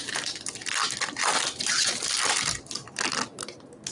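Trading-card pack wrapper being torn open and crinkled: a run of rustling tears and crackles that stops shortly before the end.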